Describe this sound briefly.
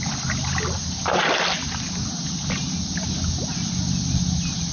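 A hooked blue catfish being reeled in to a boat: faint reel clicks.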